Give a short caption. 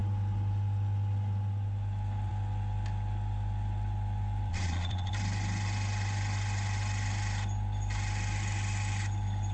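Mill drill running with a steady motor hum while cutting into a casting.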